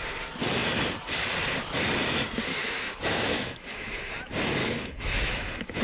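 A person breathing hard close to the microphone: a string of noisy breaths roughly a second apart.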